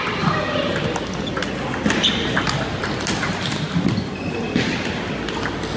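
Table tennis balls clicking sharply and irregularly off paddles and tables, several rallies going at once, over a low murmur of voices.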